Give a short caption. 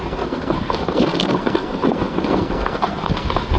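Mountain bike rolling over a loose, stony trail: tyres crunching on the stones and the bike rattling with many quick, irregular knocks.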